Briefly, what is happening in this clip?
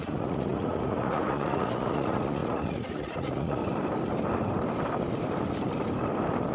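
Steady rush of wind on the microphone over a running vehicle engine, as heard while riding along a rough dirt track.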